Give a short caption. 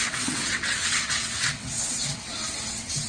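A foam-backed 320-grit sanding sheet rubbed by hand over the painted MDF cabinet door's edge and curved profile. Light, scratchy back-and-forth strokes come in bursts with short pauses between them.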